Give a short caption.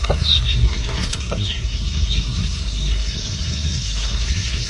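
Small waves lapping against a bass boat's hull under a steady low rumble of wind on the microphone, with a faint steady hum. Short bird chirps come through a few times.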